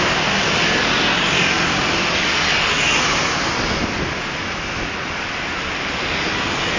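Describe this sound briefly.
Steady city traffic noise.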